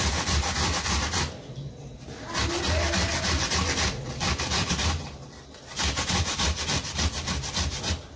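Tomato being grated on a metal box grater: quick, even scraping strokes, about four or five a second, in four runs with short pauses between, fading near the end.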